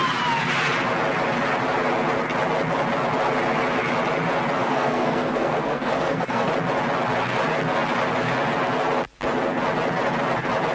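Film battle soundtrack: a descending whistle that fades out about half a second in, then a dense, continuous din of battle noise, broken by a brief dropout near the end.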